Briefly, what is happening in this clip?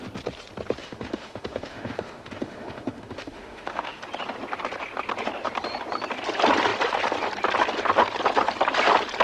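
Hoofbeats of horses galloping.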